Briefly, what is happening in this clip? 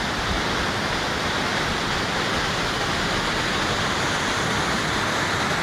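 Waterfall pouring onto rocks.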